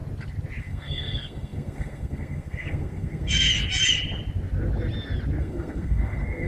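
Bird squawking: a short call about half a second in, two loud harsh squawks in quick succession near the middle, and another short call about four and a half seconds in, over a low steady rumble.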